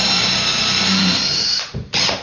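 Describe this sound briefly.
Cordless drill with a countersink bit boring into plywood.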